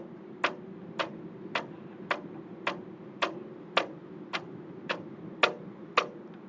Katwijk-Aan-Zee, Nederlands - Flag in the wind
Katwijk-Aan-Zee, a flag into the wind near the Katwijkse Reddingsbrigade Post Noord.
Katwijk aan Zee, Netherlands, 29 March 2019, 16:20